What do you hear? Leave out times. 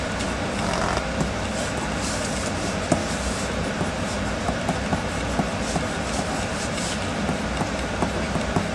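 Pencil sketching on paper: short scratchy strokes and small ticks over a steady background hiss and low rumble.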